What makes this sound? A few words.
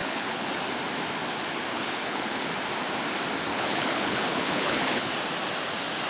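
ocean surf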